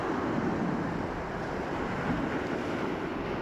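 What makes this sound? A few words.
ocean waves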